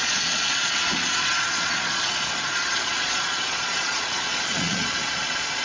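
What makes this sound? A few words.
steam locomotive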